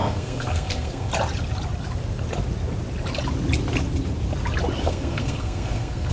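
Slow wading steps through shallow water in rubber boots: soft sloshing and trickling with scattered small clicks, over a steady low rumble.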